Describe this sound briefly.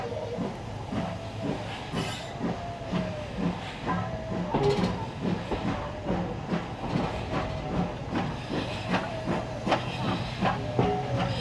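Steam-hauled heritage passenger train running.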